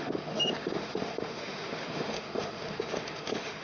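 RC rock crawler's tyres and chassis knocking and clicking on rock as it climbs slowly. The light, irregular knocks come a few per second over a faint hiss.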